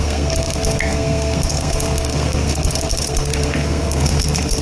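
Olive oil being squeezed from a plastic squeeze bottle: scattered faint clicks and light metallic jingling over a steady low hum.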